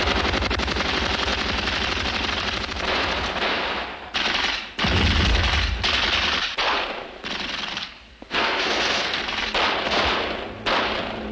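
Bursts of automatic machine-gun fire: a long rattling burst, then several shorter bursts with brief pauses between them.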